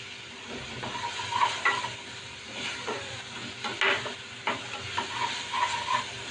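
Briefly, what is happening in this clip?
Wooden spatula stirring and scraping thick onion-tomato masala around a nonstick pan as it fries in oil with its ground spices, with a faint sizzle throughout.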